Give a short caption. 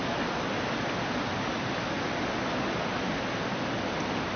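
River water pouring over a weir and rushing downstream as white water: a steady, even rush of water noise.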